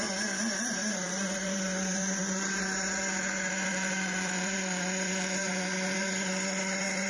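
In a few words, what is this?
nitro engine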